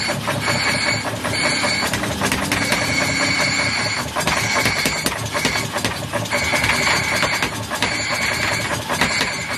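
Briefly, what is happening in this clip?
Power hammer pounding rapidly on a red-hot axe head, its ram striking a handheld top tool that the smith holds on the hot steel: a fast, continuous run of metal-on-metal blows.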